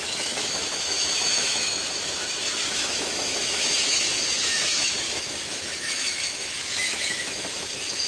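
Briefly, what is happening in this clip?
Freight train cars rolling past close by, their steel wheels running steadily on the rails.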